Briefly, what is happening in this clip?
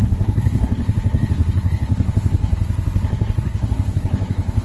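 Quad (ATV) engine running steadily while riding, a constant low drone with no clear change in speed.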